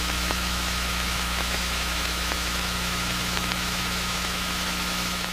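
Steady hiss from an old recording, with a low mains-type hum and faint ticks about once a second, fading out near the end into silence.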